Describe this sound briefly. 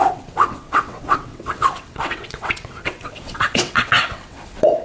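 A man beatboxing solo: a quick, uneven string of mouth pops, clicks and breathy hits.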